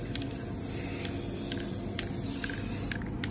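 Aerosol spray-paint can spraying in a steady hiss, held close to the canvas, stopping a little over two and a half seconds in, followed by a few light clicks.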